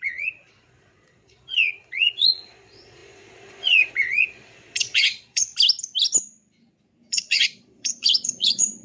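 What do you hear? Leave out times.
Long-tailed shrike singing.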